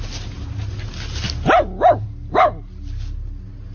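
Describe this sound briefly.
Small dog barking at a cobra it is confronting.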